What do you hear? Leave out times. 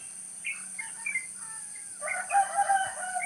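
Many wild birds chirping in quick, repeated short calls throughout.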